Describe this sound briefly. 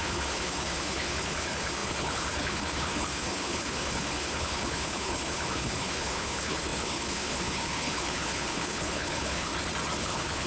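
Band sawmill running steadily, its motor and band blade sawing lengthwise through a log.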